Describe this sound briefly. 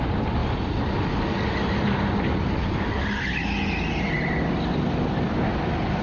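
Kart's Honda GX200 single-cylinder four-stroke engine running hard at race pace.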